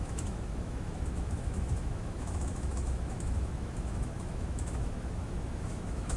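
Computer keyboard typing: irregular clusters of light key clicks over a steady low background hum.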